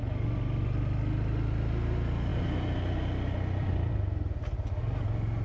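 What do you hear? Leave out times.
Motorcycle riding steadily along a city street, heard from the bike itself: a constant heavy low rumble of wind on the microphone over the bike's running noise.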